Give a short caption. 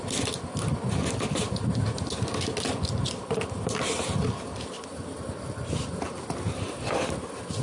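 Box cutter slitting packing tape and scraping along a cardboard shipping box.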